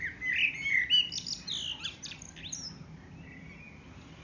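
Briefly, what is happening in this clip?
Eurasian blackbird singing: four phrases of low, fluting warbles, each running into a higher, squeaky twitter.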